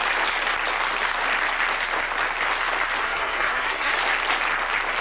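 Studio audience applauding, a steady clapping from many hands.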